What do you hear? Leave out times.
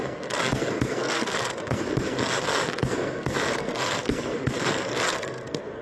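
A 100-shot firework cake firing a continuous barrage.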